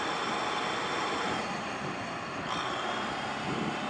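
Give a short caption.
Diesel tractor engines working under load as one tractor tows another stuck tractor out of deep mud. The engine note keeps rising and falling.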